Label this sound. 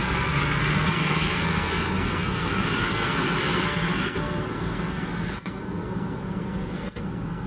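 diesel locomotive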